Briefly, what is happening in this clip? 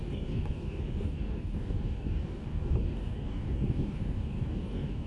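Wind buffeting the microphone in a steady low rumble, over the steady running of the berthed ro-ro ferry's engines, which keep its propellers turning even while it lies at the pier.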